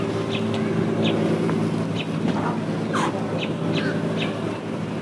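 Small birds chirping in short, scattered calls over a steady low mechanical hum.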